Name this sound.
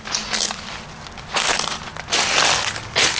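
footsteps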